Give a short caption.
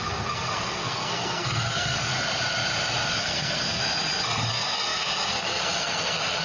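Electric drive of a 1/16-scale radio-controlled John Deere 9620RX tracked tractor whining as it drives, its pitch rising and falling with speed.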